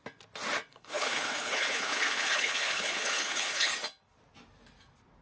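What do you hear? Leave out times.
Cordless drill turning a large step drill bit through an aluminium sump pan, enlarging a hole to AN10 size for a weld-in fitting. It cuts in four bursts.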